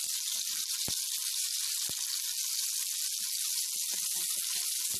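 Chicken pieces and ginger frying in hot oil in a pan: a steady sizzle with scattered pops and crackles.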